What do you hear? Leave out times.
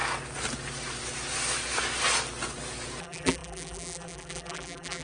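Wet sponges squelching as a rubber-gloved hand squeezes and presses them in thick, foamy cleanser paste in a plastic tub.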